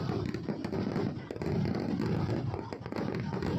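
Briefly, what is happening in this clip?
Fireworks going off in a rapid, dense crackle of many small bangs without a break.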